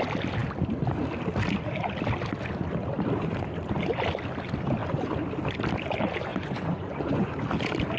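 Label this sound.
water splashing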